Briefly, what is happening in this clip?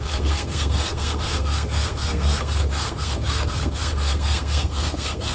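Kawasaki FH721D aluminium cylinder head being lapped by hand, rubbed back and forth on wet sandpaper laid on a flat plate: a steady rasping scrape. The lapping flattens the head's badly warped gasket face.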